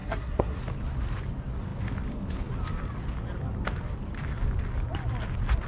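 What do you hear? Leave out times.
Outdoor background of a steady low rumble of wind on the microphone, with faint distant voices and a few sharp clicks.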